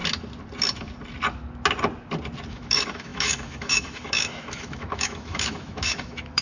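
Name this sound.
ratchet wrench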